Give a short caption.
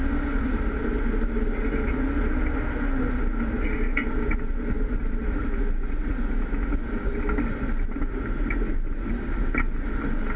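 Jeep Wrangler engine labouring at low speed over rough off-road terrain, its note rising and falling with the throttle, heard from the front bumper. A few sharp knocks, from the Jeep or the rocks it drives over, break through now and then.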